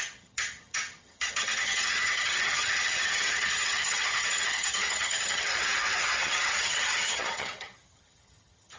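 The ratcheting pull mechanism of a bow draw-testing board clicking as a drawn PVC bow is let down from full draw. It gives a few single clicks, then a fast, loud run of clicks for about six seconds that stops near the end.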